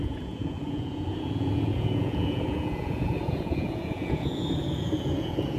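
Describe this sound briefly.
City tram running past with a steady rumble of motors and wheels on the rails.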